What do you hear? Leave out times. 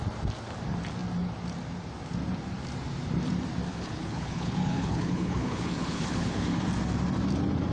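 Street traffic.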